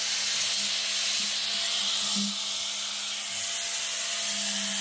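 Electric angle grinder with an abrasive disc running steadily while grinding down a wooden knife handle: a constant motor hum under a rasping hiss that swells slightly as the disc is pressed into the wood.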